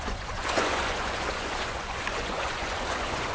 講美村, Baisha Township - Wave and tidal
Wave and tidal, At the beach
Zoom H6 + Rode NT4